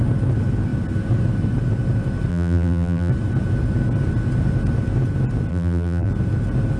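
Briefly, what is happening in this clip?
Cabin noise of a Boeing 737-700 climbing after takeoff, heard from a seat over the wing: its CFM56-7B turbofan engines and the rushing air make a steady deep roar, with a thin, steady high whine above it.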